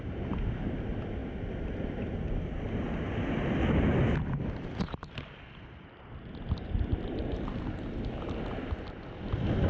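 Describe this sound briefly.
Ocean surf breaking against rocks, with wind buffeting the microphone.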